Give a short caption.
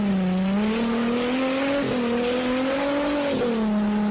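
Off-road Jeep Cherokee's engine running hard at high revs while it ploughs through deep mud, its pitch dipping and climbing with the throttle over a rough hiss of churning mud and spray.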